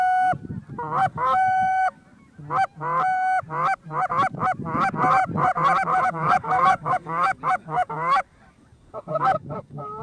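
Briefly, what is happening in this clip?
Canada goose honking and clucking in rapid, dense runs.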